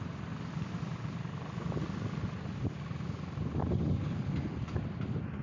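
Wind buffeting the microphone over a motorcycle engine running while riding along a wet, flooded road.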